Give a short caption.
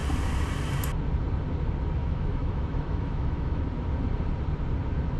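Steady low diesel engine rumble heard inside a stationary heavy truck's cab.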